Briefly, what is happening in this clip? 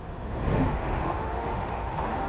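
South West Trains Siemens Desiro electric multiple unit passing through the station at speed.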